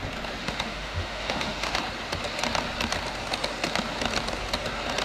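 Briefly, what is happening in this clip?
HO-scale model trains (a container freight train and an E5 Shinkansen model) running on KATO Unitrack: a steady rattling hiss of small metal wheels rolling on the rails, full of fine rapid clicks from the rail joints.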